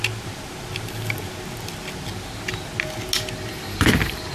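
Light clicks and scrapes of a utility knife blade working at a phone's plastic frame, with a sharp click a little past three seconds, then a dull knock about four seconds in as the knife is put down on the cardboard-covered table.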